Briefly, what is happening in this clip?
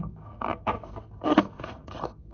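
A filled rubber balloon being handled and squeezed in the hands.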